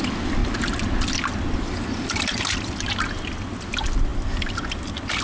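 A gloved hand sloshing and groping through muddy water in a flooded dig hole, with small irregular splashes and drips.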